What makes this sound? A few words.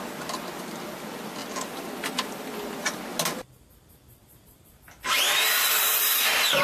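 circular saw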